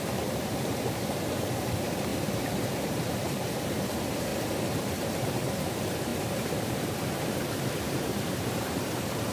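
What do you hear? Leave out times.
Steady rushing of a shallow rocky mountain stream tumbling over boulders in small cascades.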